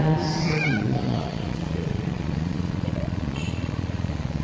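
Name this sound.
engine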